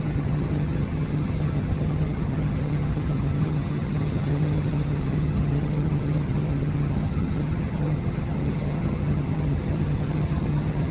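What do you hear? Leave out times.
Steady low drone of a large car ferry's engines while underway, a constant hum over an even rushing noise.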